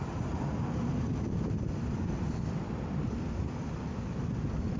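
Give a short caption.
Steady rumble of road traffic.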